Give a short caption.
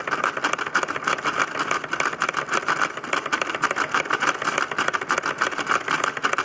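Small model solenoid engine, converted from a cheap Stirling engine, running at a steady speed with a fast, even clatter. It drives a line shaft and a little dynamo by belts.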